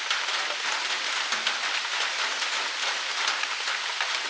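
Steady rain falling on a pond, with many separate drop hits over a constant hiss.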